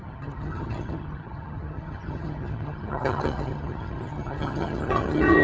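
BART Legacy train with A2 cab cars approaching on the rails, its running noise growing steadily louder with a few clicks of the wheels. A high whine comes in about five and a half seconds in as it nears the platform.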